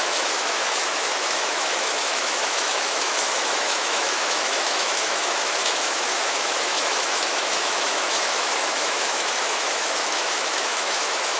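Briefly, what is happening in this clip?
Steady heavy rain falling: a dense, even hiss of many drops, with no change in strength.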